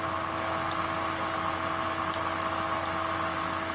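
Steady electrical hum and hiss, with a few faint, sharp clicks of a computer mouse spaced about a second apart.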